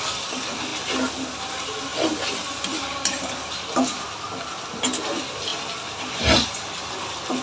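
Wooden spatula stirring thick hog plum pickle in a non-stick wok, with short scraping strokes about once a second, the loudest about six seconds in, over a faint steady hiss.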